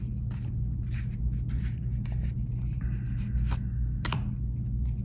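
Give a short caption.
A stack of 2022 Topps Series 1 baseball cards being flipped through by hand, card sliding against card.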